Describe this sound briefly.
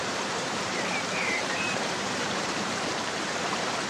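Steady rushing water of a waterfall.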